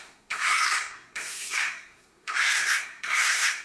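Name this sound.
trowel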